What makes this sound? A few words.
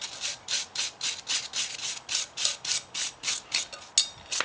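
hand sanding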